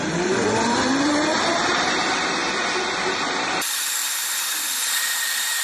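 Countertop blender motor running loud, its pitch rising as it spins up over the first two seconds. About four seconds in it abruptly shifts to a higher, thinner whine. It is emulsifying egg yolk and gazpacho as olive oil is poured in through the lid, as for a mayonnaise.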